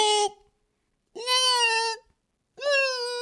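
A person's voice making three drawn-out, high-pitched vocal calls, each under a second long and held at a fairly steady pitch, with short silences between them.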